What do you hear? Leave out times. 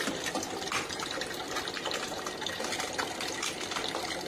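Ice cubes being taken out and dropped into a drink container.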